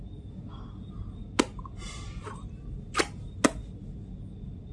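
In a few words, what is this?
clicks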